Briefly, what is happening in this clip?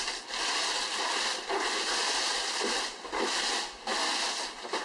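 Clear plastic bag crinkling and rustling irregularly as a foam model-aeroplane fuselage is pulled out of it.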